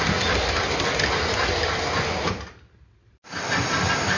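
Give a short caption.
OO gauge model trains running on the layout's track: a steady rattle of small wheels over the rails.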